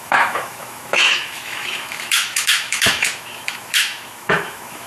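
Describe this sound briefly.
Small homemade metal alcohol stoves clinking and knocking as they are set down and moved on a countertop, mixed with the sharp clicks of a long-reach lighter. The clicks come irregularly, about a dozen, and the first clink rings briefly.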